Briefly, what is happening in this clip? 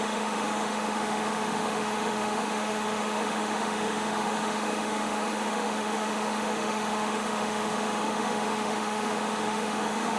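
Film projector running with a steady, unchanging mechanical hum.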